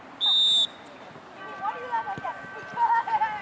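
A referee's pea whistle blown once, a short loud blast about half a second in, signalling the restart of play. Shouting voices follow.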